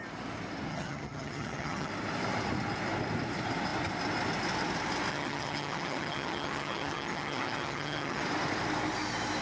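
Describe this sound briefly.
V/Line Sprinter diesel railcar set passing close by.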